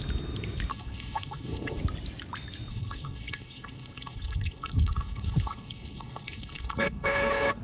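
Water pouring and splashing into a shallow muddy pool, with many small drips and splashes. Near the end a horn sounds once, a steady tone lasting under a second.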